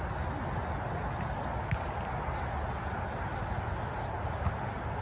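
A single sharp thump of a soccer ball being kicked long, about one and a half seconds in, with a fainter knock near the end, over a steady low outdoor rumble.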